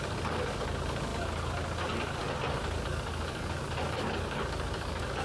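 Heavy machinery's diesel engine running steadily with a low hum, with a few short knocks standing out over it.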